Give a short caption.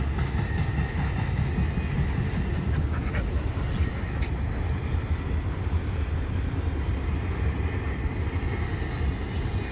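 Steady low rumbling noise with a faint hiss over it, unbroken and without distinct events.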